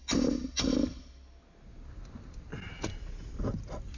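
Hammer blows on a 7/16 socket pressed into the grease-packed spigot bearing in the crankshaft end, two sharp strikes about half a second apart within the first second, then a fainter knock about three seconds in. The blows drive the grease behind the bearing, forcing the bearing out of its bore.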